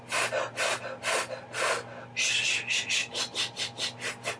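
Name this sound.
breathing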